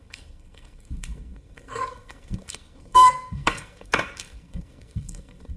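Noodles being eaten: scattered clicks of cutlery against a dish and eating noises. The loudest is a sharp sound with a brief ringing tone about two and a half seconds in.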